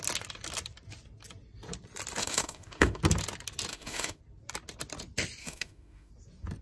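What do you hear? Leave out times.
Anti-static plastic bag of a new laptop hard drive crinkling and rustling as it is opened and the drive is pulled out, with scattered clicks and knocks from handling the drive and console parts.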